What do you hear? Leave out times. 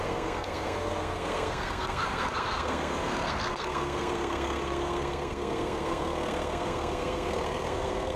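Racing go-kart engine heard onboard at full race pace. Its pitch climbs slowly along the straights and falls away several times as the kart slows for corners.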